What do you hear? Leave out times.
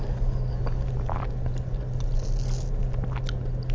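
A person chewing mouthfuls of ripe mango close to a clip-on microphone: irregular small wet mouth clicks, over a steady low hum.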